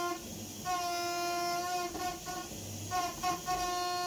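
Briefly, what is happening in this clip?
PrintNC CNC router's axis drive motors whining through high-speed rapid moves.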